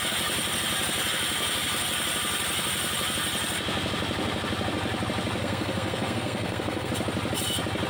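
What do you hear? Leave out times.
Single-cylinder diesel engine running steadily, driving a homemade bandsaw mill, with an even fast chugging pulse throughout.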